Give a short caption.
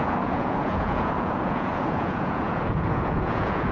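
Airbus A330 Voyager jet airliner on final approach, its two Rolls-Royce Trent 700 turbofans giving a steady jet noise, with wind buffeting the microphone.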